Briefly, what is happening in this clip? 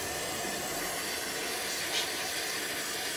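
Aerosol can of carburetor cleaner spraying through its straw.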